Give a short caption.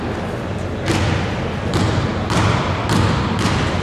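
A basketball being dribbled on a wooden gym floor.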